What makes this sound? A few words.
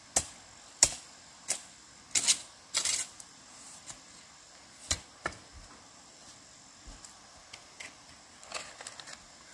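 knocking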